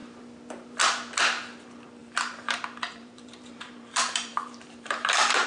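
Bolt of a Type I Carcano-Arisaka rifle being worked by hand: a series of sharp clicks and clacks at irregular intervals, the loudest at the very start.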